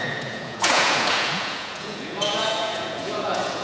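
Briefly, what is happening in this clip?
Badminton shoes squeaking sharply on the court floor in an echoing sports hall, over voices from players and spectators.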